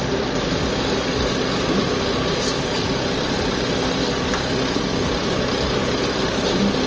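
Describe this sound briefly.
Puff puff dough balls deep-frying in a pot of hot oil.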